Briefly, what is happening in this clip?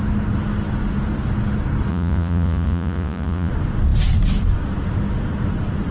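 Cabin noise inside a moving GAZ A64R45 minibus with an Evotech A275 four-cylinder engine: a steady engine hum over road rumble.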